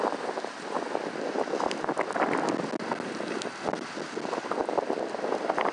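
Strong wind buffeting the microphone with an uneven crackle, over choppy Lake Erie waves washing and splashing across a flooded pier walkway.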